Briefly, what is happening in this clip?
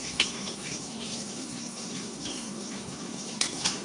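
Loud background noise.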